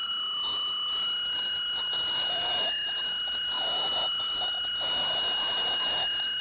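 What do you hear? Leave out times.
PerioScan ultrasonic dental scaler running, its tip working a tooth root surface in water.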